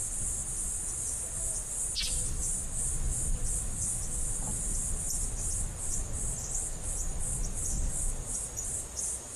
Soundscapes > Urban
AMBSea-Summer Predawn gravel road alongside lagoon, crickets, owl, birdsong, distant traffic 6AM QCF Gulf Shores Alabama Zoom H3VR
Pre-dawn on a Gravel Road near Little Lagoon, Gulf Shores, Alabama. Owls, birds, crickets, wind, distant traffic